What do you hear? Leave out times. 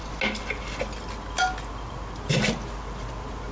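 Metal salad tongs clinking against a glass bowl while serving salad.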